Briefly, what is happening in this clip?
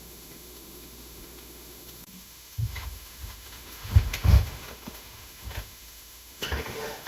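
Food sizzling in a frying pan.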